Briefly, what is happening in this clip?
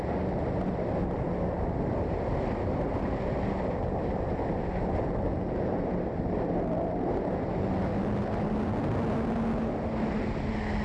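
Suzuki GSX-R sportbike engine pulling under way at road speed, its pitch rising and falling with the throttle.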